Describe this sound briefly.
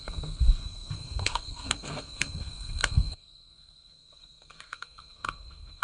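Knife and hands working a rattlesnake carcass on a wooden board: scattered clicks and taps with rumbling handling noise.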